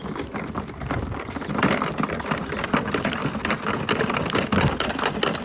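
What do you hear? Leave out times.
Livestock bleating a few times.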